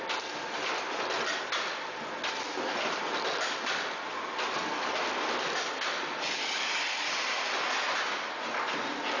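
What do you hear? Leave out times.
Automatic pouch-packing machine and its conveyor running, a continuous mechanical clatter with many short knocks as it turns out sealed pouches.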